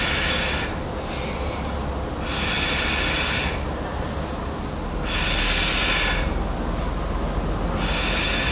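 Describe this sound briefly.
A woman breathing rhythmically through a Pilates single-leg stretch.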